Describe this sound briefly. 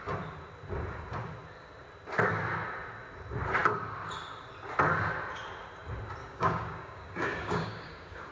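Squash rally.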